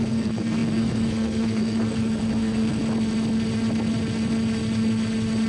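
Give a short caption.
Motors and propellers of a small camera drone in flight, giving a steady hum.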